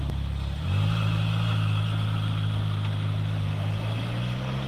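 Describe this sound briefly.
Ferrari 458 Speciale Aperta's flat-plane V8 driving off at low speed.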